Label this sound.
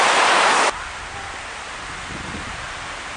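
stream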